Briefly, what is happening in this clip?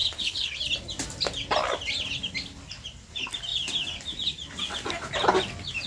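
A brood of chicks peeping rapidly and continuously in high, short notes, with a hen clucking now and then and a few sharp knocks.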